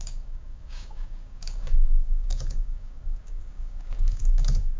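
Computer keyboard keystrokes and mouse clicks, irregular and scattered, with a steady low hum underneath.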